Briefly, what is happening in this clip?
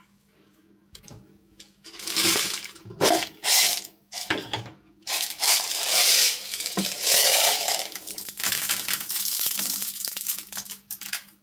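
Aerosol foam can spraying foam in three long, steady hisses.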